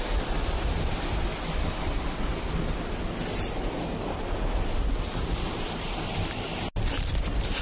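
Steady wind noise rushing over the microphone. About six and a half seconds in it cuts off abruptly and gives way to footsteps in rubber boots crunching on dry leaves and patchy snow.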